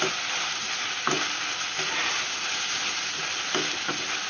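Sliced onions and green chillies sizzling in oil in a stainless-steel kadai, stirred with a steel spoon that scrapes and clinks against the pan several times, some strikes ringing briefly.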